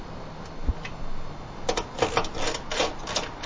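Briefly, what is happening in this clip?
A ratchet socket wrench clicking as it tightens the bolts holding a solar panel to the roof rack rail.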